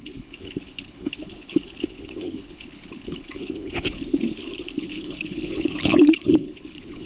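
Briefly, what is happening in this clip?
Muffled underwater sound heard through a waterproof camera housing: a steady swishing of water with irregular knocks and bumps throughout, and a couple of brief moments where it goes almost quiet.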